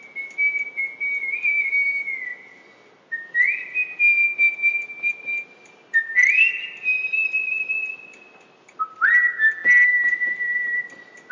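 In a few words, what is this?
whistling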